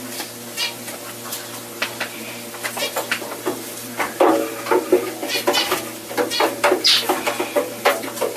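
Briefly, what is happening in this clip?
Cat meows with repeated knocks and bumps inside a front-loading washing machine drum, over a steady low hum.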